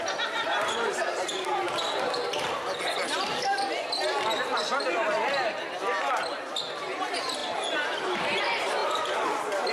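Basketball being dribbled on a hardwood gym floor during play, under a steady din of many overlapping voices from spectators and players echoing in the gymnasium.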